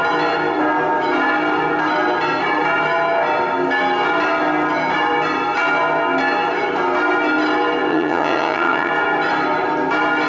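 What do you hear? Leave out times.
Swinging church bells of a six-bell peal in E-flat, all but the fourth bell, electrically swung and ringing together in a full festive peal (distesa). The strikes overlap in a continuous, steady clangour.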